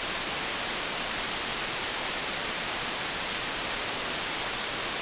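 Steady, even hiss, strongest in the upper range: the amplified self-noise of a TL082 JFET-input op amp in a gain-of-101 noise-test circuit.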